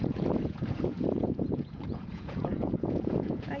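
Wind buffeting the microphone in irregular low gusts at the lakeshore, with a voice starting near the end.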